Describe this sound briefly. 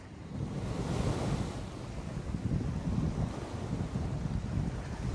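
Surf washing onto the beach.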